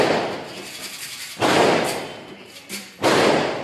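Three gunshots about one and a half seconds apart, each a sharp crack with an echoing tail that dies away over about a second.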